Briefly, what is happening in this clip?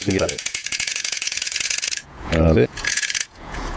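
A lock pick worked against the spring-loaded pins of a pin-tumbler cylinder held under a tension wrench: rapid runs of small metallic clicks that come in spurts. The cylinder is fitted with spool security pins and does not open.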